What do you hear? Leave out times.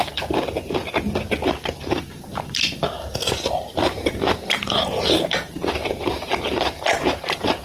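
Close-miked crunching and chewing of firm, unripe green mango slices, with sharp bite snaps scattered throughout.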